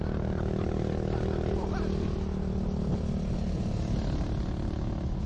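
Motorcycle engine running at a steady speed while riding, with wind rushing over the microphone.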